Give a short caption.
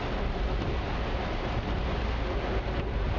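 Heavy rain drumming on a moving car's roof and windshield, heard from inside the cabin, mixed with the car running and its tyres on the wet road: a steady, loud wash of noise.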